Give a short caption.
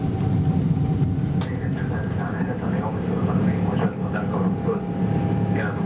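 Boeing 777-300ER's GE90 engines heard from inside the cabin during takeoff and climb: a loud, steady low rumble with a steady whine over it.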